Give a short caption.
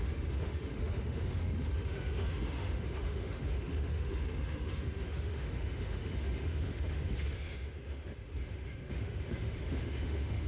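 Freight train wagons rolling past close by.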